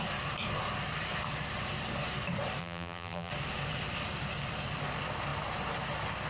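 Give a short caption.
Pork, tomato and onion sizzling steadily in a non-stick wok as they are stir-fried, with scattered sharp clicks and scrapes of a spoon and a wooden spatula against the pan.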